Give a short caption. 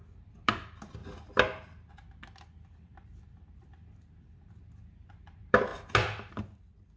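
A wooden spatula and a plastic mould knocking and scraping against an aluminium steamer pot as sticky rice is scooped out.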